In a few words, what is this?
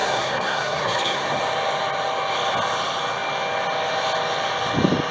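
combine harvester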